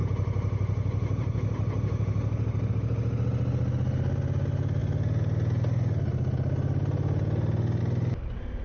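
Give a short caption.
Motorcycle engine running while being ridden.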